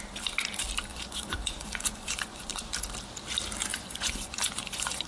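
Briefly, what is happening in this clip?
Silicone spatula mixing beaten egg into choux pastry dough in a saucepan.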